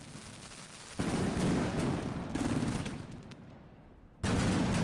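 Fireworks going off: sustained crackling sprays of sparks, with a fresh loud shot about a second in, another about two and a half seconds in, and a third near the end.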